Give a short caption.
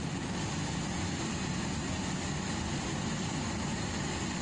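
Steady, unbroken drone of engines and machinery around an airliner being refuelled by a hydrant dispenser truck, with a thin steady high whine above it.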